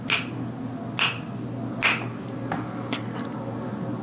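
Three sharp finger snaps, close to the microphone and about a second apart, followed by a couple of much fainter clicks.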